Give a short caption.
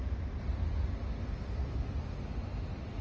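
Steady low rumble of airliner jet engines on a takeoff run, heard through the terminal's glass.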